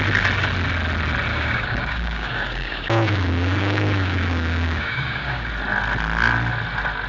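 Off-road 4x4 engine running under load in low gear on a rough trail, its note picking up about three seconds in and dropping back about two seconds later, with occasional knocks and clatter from the vehicle.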